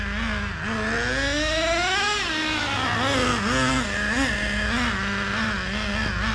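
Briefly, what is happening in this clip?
Traxxas Revo 3.3 nitro RC truck's small two-stroke glow engine revving hard and falling back again and again.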